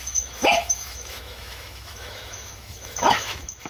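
Staffordshire bull terrier puppy barking twice, short barks about two and a half seconds apart, the first louder.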